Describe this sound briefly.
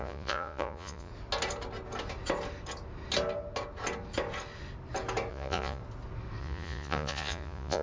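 Wrench and locking pliers clinking on a light's mounting stud and nut against the metal truck bumper as the nut is tightened down.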